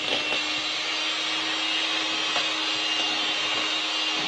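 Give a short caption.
Electric hand mixer beating crêpe batter of eggs, flour and milk.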